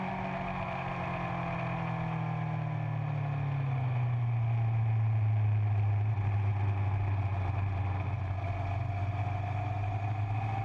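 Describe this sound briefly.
Honda CB1000R inline-four motorcycle engine running at speed on a track, heard from a camera mounted beside the rear wheel and chain, over steady wind and road noise. Its pitch rises and falls slowly as the bike accelerates and slows.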